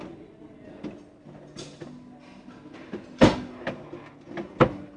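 A series of dull knocks and thuds at irregular intervals, about eight in all, the loudest about three seconds in and another about four and a half seconds in, over faint low tones.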